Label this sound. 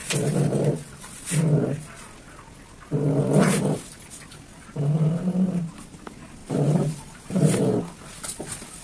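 cat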